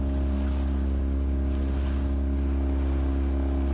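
Outboard motor of an inflatable boat running at a steady cruising speed, a constant even drone with a hiss of water and wind beneath it.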